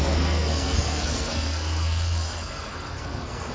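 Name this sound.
car engine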